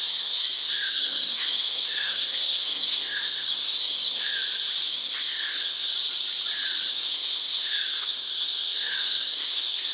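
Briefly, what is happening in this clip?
Amazon rainforest ambience.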